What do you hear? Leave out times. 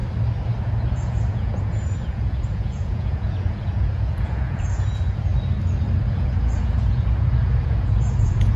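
Outdoor lakeside ambience: a steady low rumble that swells now and then, with short high bird chirps scattered throughout.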